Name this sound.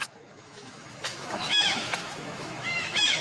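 animal calls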